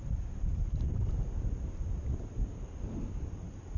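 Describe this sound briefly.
Wind rumbling on the microphone, rising and falling.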